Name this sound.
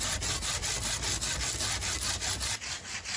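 hand saw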